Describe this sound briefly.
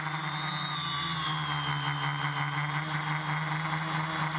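Tricopter's electric motors and propellers running with a steady whine, heard from the onboard camera.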